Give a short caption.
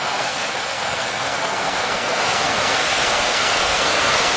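English Electric Lightning's Rolls-Royce Avon turbojets running at high power.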